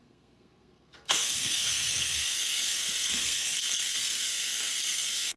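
Electric pressure rice cooker venting steam: a loud, steady hiss that starts suddenly about a second in and stops abruptly shortly before the end.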